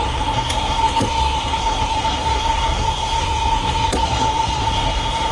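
Steady high-pitched whine over a low room hum. A few faint light clicks, the clearest about four seconds in, come from a small screwdriver working the screws of a tablet's plastic inner cover.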